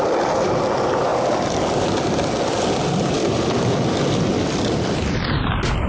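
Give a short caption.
Skateboard wheels rolling over smooth pavement: a steady, loud rolling roar.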